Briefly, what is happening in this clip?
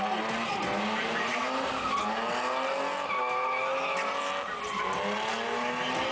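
BMW E30 drifting in circles on wet asphalt.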